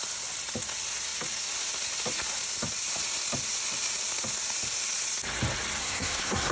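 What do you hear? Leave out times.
Raw chicken pieces sizzling as they fry in hot butter and oil in a pan.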